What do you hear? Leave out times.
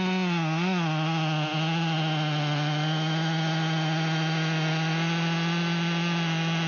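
Husqvarna 572 XP two-stroke chainsaw bucking through a thick red beech trunk.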